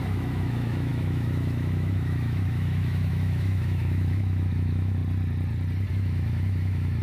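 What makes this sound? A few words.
motorcycle exhaust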